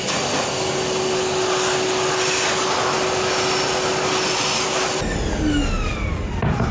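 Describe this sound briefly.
A small electric machine runs steadily with a hissing whir and a constant hum.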